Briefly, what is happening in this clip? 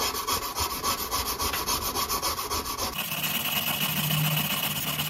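A small flat abrasive stone is rubbed back and forth by hand along the bevel of a steel knife blade, giving a rhythmic rasping as the edge is hand-finished.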